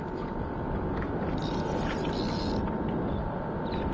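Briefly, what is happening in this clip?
Steady wind and water noise around a paddleboard on open sea, with a few faint clicks.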